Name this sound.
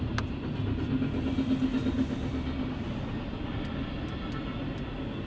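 freight train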